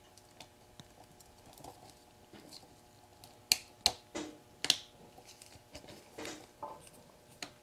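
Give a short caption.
Hands handling a motorcycle wiring harness and its plastic connectors.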